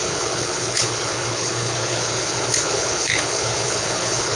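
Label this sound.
fan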